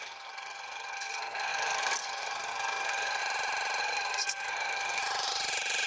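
Car engine held at full throttle on the rev limiter by a brick on the gas pedal, a steady high-pitched whine, running with its coolant drained.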